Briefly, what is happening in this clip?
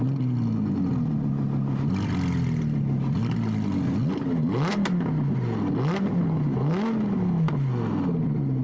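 Audi R8 V10 Plus's 5.2-litre V10 with a loud Capristo exhaust, revved over and over while standing still.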